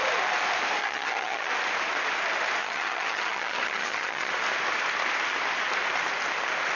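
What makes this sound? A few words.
audience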